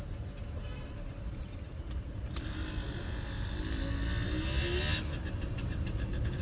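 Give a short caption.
Steady low rumble of a car driving through city traffic, heard from on board.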